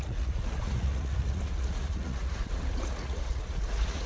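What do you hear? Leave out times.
Wind buffeting the camera microphone: a loud, steady low rumble, with sea water washing against the rocks underneath.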